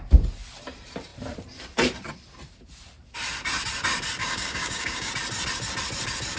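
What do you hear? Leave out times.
A steel card scraper, held in a wooden holder, being honed on a sharpening stone.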